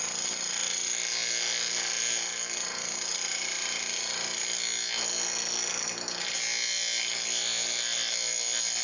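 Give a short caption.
A bench grinder's wheel grinds the edge of a steel knife blank being reprofiled.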